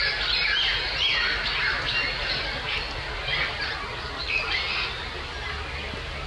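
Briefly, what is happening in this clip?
Small birds chirping and calling on and off, short high notes in quick runs, over a low steady rumble.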